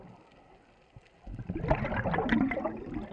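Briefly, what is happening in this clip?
Scuba regulator underwater.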